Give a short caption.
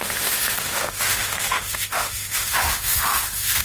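Two dogs play-fighting on dry leaves and snow: irregular scuffling and rustling, with dog growls and vocal noises now and then.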